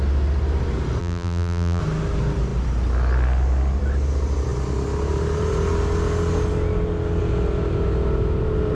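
Yamaha motor scooter's engine running steadily while riding along a street, a low hum under constant road noise.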